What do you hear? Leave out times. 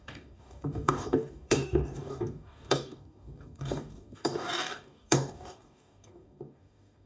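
Metal spoon clinking and scraping against a ceramic plate, mixed with chewing.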